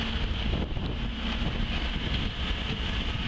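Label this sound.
street traffic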